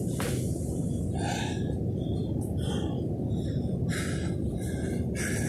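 A man breathing hard after a set of legless rope climbs, with short gasping breaths about once a second.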